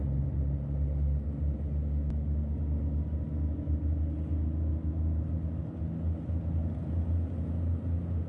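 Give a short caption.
A car driving, with steady low engine and road rumble heard from inside the moving car.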